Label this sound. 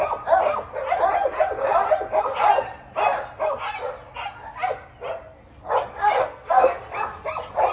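dog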